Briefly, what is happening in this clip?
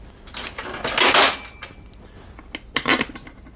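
Steel bolts clinking against a Harley-Davidson Sportster's metal primary cover as they are set into their holes and started a few threads by hand.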